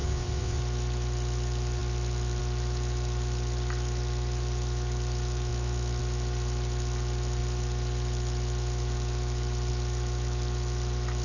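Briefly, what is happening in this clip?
Steady low electrical hum with hiss, as picked up by a webcam microphone, with a few faint clicks.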